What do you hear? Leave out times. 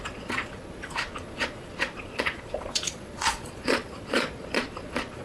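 Close-miked eating.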